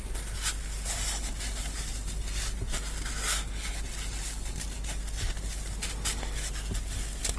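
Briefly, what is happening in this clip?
Paper kitchen towel rustling and rubbing between the hands, in many short scratchy brushes, as fingers are dried and a vape tank part is wiped. A faint steady low hum runs underneath.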